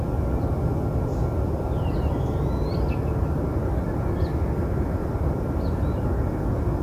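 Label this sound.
bird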